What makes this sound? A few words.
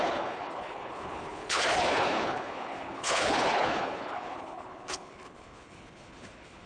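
machine gun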